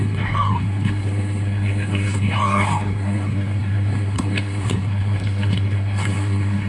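Young kitten mewing twice, two short high calls about two seconds apart, each rising then falling in pitch, the calls of a kitten for its mother.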